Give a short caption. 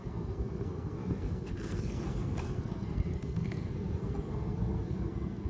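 Glutton battery-electric street litter vacuum running steadily, its suction fan drawing through the hose as the nozzle is swept over paving stones.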